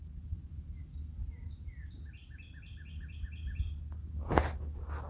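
A songbird sings a short phrase: a few rising notes, then a quick run of about seven repeated two-pitched notes. About four seconds in, it gives way to several loud rustling, crunching strokes.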